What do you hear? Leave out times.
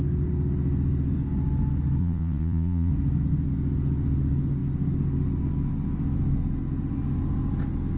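Diesel railcar's engine running steadily under way, heard from inside the car.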